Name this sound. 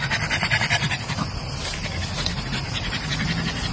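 dog panting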